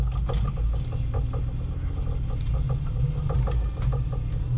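Bobcat E35i compact excavator's diesel engine running steadily while it digs, with repeated short metallic clanks and rattles from the working machine.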